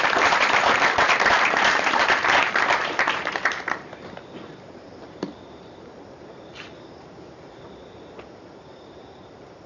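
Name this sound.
applause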